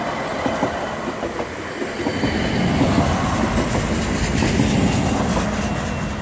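Two coupled Stadler Regio-Shuttle RS1 diesel railcars passing close by, the underfloor diesel engines humming and the wheels clicking, louder through the middle of the pass and easing off near the end.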